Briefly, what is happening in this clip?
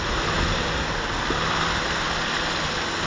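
Kubota M6040SU tractor's four-cylinder diesel engine running under heavy load as the tractor churns through deep mud, its pitch rising and falling repeatedly.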